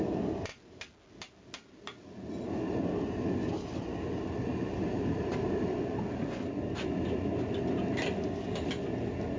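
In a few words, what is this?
forging press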